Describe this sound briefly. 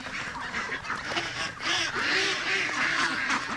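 A flock of domestic ducks quacking continuously, a dense clamour of many birds at once, as they are being fed.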